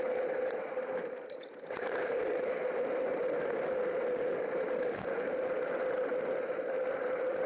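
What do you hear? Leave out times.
Steady wind and tyre noise from a mountain bike ridden on tarmac, picked up by a camera carried on the bike or rider, with a constant hum.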